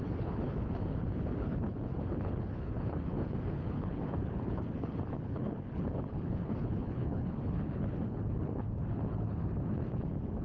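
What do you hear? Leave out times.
Steady wind rush on the microphone of a moving motorcycle, mixed with the rumble of the ride and the surrounding city traffic, with a few brief knocks along the way.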